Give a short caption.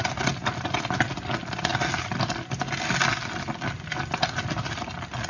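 Strawberry jam boiling in a stainless steel saucepan on a gas hob while a spatula stirs it: a steady low rumble under a constant fine crackle of bubbles.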